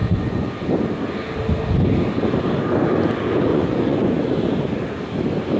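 Jet airliner engines running, a steady noisy rumble.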